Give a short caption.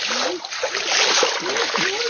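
Water scooped from a shallow stream and poured over a person's head and long hair, splashing and splattering back into the stream in repeated bursts while a hair mask is rinsed out.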